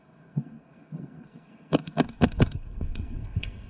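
A rapid burst of about seven sharp cracks in under a second, about halfway through: paintball fire with First Strike fin-stabilised rounds passing close overhead, the rounds known for the whistle they make in flight.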